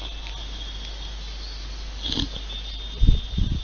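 Steady low electrical hum and a faint high whine from the lecture's microphone, with a short low thump about three seconds in, the loudest sound, like a bump or breath on the microphone.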